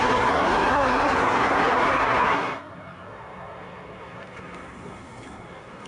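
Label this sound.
jet engine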